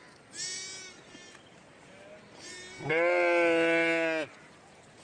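Bleating from a mixed flock of sheep and goats: a shorter bleat about half a second in, then a long, loud, steady-pitched bleat about two and a half seconds in, lasting over a second.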